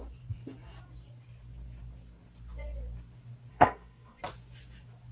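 Brushing and handling on a wooden table, with a sharp knock about three and a half seconds in and a lighter one just after, over a steady low hum.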